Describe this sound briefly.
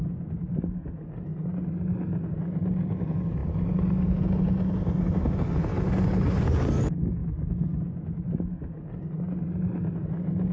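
Twin Mercury Racing 1350 outboard engines driving a powerboat at high speed: a steady engine drone under a rush of wind and water.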